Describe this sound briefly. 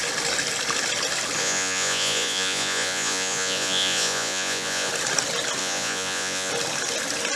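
A small mountain stream trickling and running over stones and leaf litter, a steady watery hiss.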